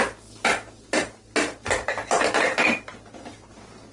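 A quick run of sharp taps, about two or three a second, stopping about three seconds in.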